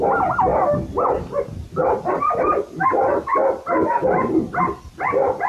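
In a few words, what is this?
dog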